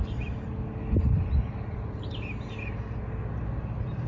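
Outdoor ambience: a few short bird chirps about two seconds in, over a low steady rumble, with a brief thump just after a second in.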